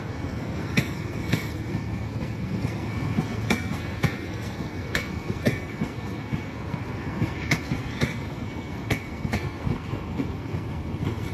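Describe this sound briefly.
Departing Pakistan Railways Tezgam passenger coaches rolling past, a steady rumble with the wheels clicking over the rail joints.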